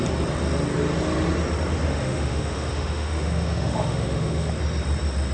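A low, steady rumble outdoors at night, of a kind the listener could not place.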